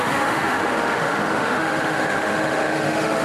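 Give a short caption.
Several radio-controlled WWI-replica model airplanes flying overhead at once, their engines running together as a steady mix of tones whose pitches slowly rise and fall as the planes pass.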